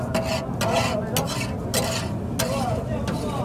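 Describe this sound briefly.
A flat metal spatula scraping and stirring on a large oiled griddle in repeated, irregular strokes, over the sizzle of pieces of bull liver frying in the oil.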